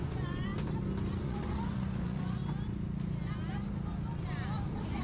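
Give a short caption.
Street traffic: motorcycle and tricycle engines running with a steady low rumble.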